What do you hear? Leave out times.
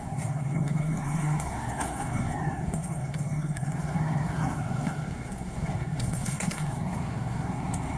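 A motor vehicle engine running steadily, with a few short sharp clicks over it.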